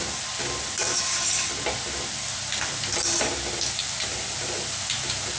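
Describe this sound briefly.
Boondi (gram-flour batter drops) sizzling in hot oil in a stainless-steel kadai, with a perforated ladle scraping and clicking against the pan as it stirs them.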